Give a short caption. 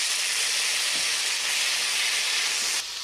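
Sliced meat sizzling hard in a stainless frying pan just after a splash of sake, stirred with chopsticks.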